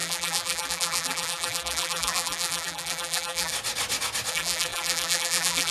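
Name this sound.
hand sanding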